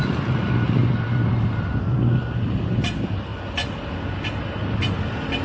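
Diesel engines of earthmoving machinery and trucks running steadily, with a reversing alarm beeping about twice a second that stops about halfway through. Then five sharp knocks follow, about two-thirds of a second apart.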